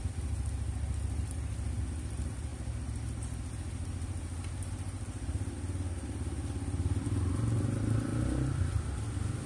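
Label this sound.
vehicle engine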